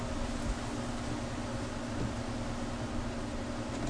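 Steady low mechanical hum with a constant pitched tone and a rumble beneath it.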